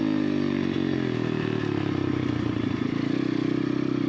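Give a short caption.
Apollo RFZ 125cc dirt bike's single-cylinder four-stroke engine under load.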